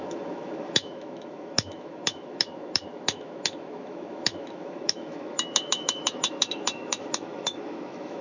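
Hammer striking a hand chisel held on a red-hot mild steel bar on the anvil, walking the chisel along to cut a marking line. Sharp metallic taps come spaced out at first. About two thirds of the way in they turn into a quicker run of about four a second, some of them ringing.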